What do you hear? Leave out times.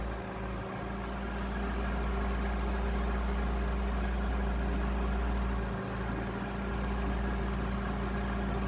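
1973 John Deere 450B crawler dozer's freshly rebuilt diesel engine running steadily while the dozer pushes dirt with its blade, on its first test run after an in-frame overhaul.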